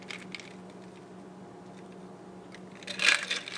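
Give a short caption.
Ice cubes clinking against the glass as a straw stirs a glass of iced coffee, in two spells.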